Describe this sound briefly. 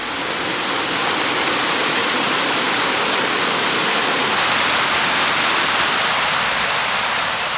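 Steady rush of water, a dense even hiss like a river or waterfall.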